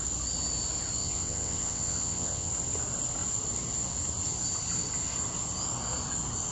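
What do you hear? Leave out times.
Night insects trilling steadily: one continuous high-pitched trill with a fainter wavering one below it, over a low background rumble.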